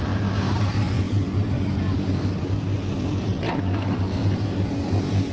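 Diesel engine of an XCMG XE215C crawler excavator running steadily, a low even hum.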